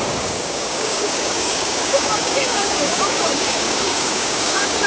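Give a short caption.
Mountain stream rushing over boulders and small cascades, a steady loud rush of water close to the microphone.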